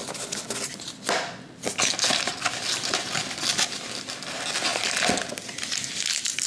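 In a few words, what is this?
card pack wrapper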